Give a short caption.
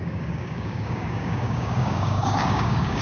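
Diesel freight locomotive idling with a steady low hum.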